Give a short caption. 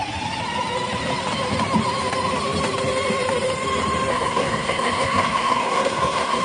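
Children's battery-powered ride-on toy quad driving, its electric motor and gearbox whining.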